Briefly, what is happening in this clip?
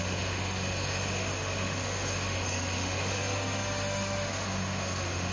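CAT D6R XL bulldozer's diesel engine running under work.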